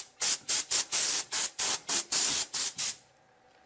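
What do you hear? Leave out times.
CNC router spindle running with a steady high whine while it cuts a white board.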